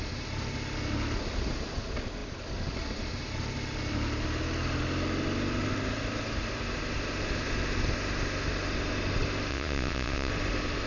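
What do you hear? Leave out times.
BMW R1200GS Adventure's boxer-twin engine running under way, with wind rushing over the microphone.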